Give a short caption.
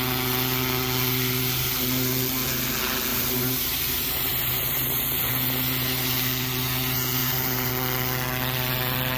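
Pressure washer's engine running steadily at a constant pitch, with the hiss of the high-pressure water jet blasting against brick.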